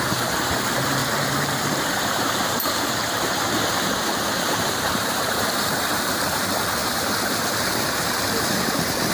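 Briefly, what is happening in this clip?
A storm-swollen creek running fast over rocks with a steady rush of water.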